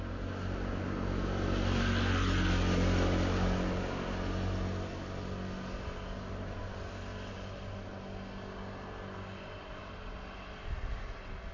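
A motor vehicle passes close by, its engine sound swelling to a peak about two and a half seconds in, then fading. The pitch drops as it goes past.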